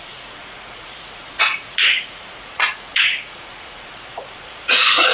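Snooker balls clicking as the cue ball is struck and runs into the pack of reds: four sharp clicks in close succession about one and a half seconds in, then two longer, rougher sounds near the end.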